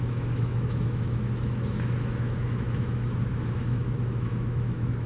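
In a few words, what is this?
hum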